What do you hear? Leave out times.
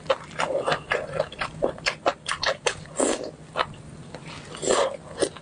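Close-miked eating sounds: wet chewing, lip-smacking and mouth clicks as soft, sauce-glazed skewered meat and mushrooms are bitten off bamboo skewers and chewed, with a faint steady low hum underneath.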